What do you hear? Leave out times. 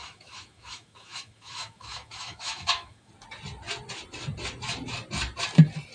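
Hands handling craft materials and tools on a table: scattered light clicks and rubbing.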